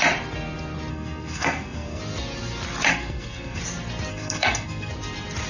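Santoku knife chopping through a pickle and striking a wooden cutting board: four sharp chops about a second and a half apart.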